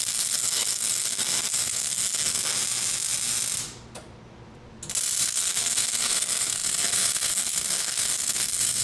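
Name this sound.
welder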